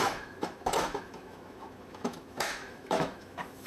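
Metal briefcase barbecue being latched shut and handled: a string of sharp metallic clicks and clanks from its latches and fittings. There are about four loud ones roughly a second apart, with softer clicks between.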